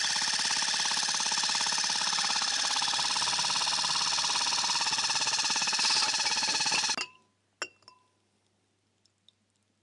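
Cordless drill running steadily, spinning a homemade rotor-stator shear mixer head (built from a stepper motor's rotor and stator) through a beaker of titanium dioxide and water, then stopping suddenly about six and a half seconds in. A couple of light clicks follow.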